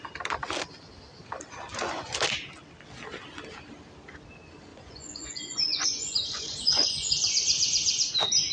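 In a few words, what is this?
bird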